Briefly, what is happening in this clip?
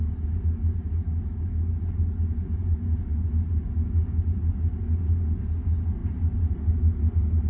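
EMD GP20 diesel locomotives approaching, their low rumble growing louder, while the lead unit's air horn sounds the grade-crossing pattern.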